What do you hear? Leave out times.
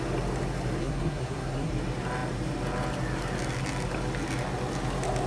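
Brother ScanNCut DX cutting machine scanning: its feed motor and rollers run quietly and steadily as they draw the cutting mat through under the scanner.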